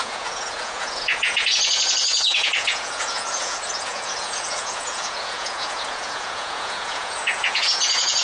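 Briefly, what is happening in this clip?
Steady rain with songbirds singing over it.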